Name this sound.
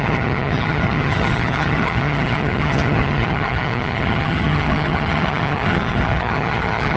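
wind noise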